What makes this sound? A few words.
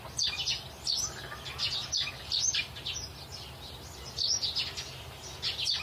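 bird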